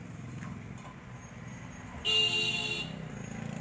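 A vehicle horn sounds once, a single blast of under a second about two seconds in, over a steady low rumble.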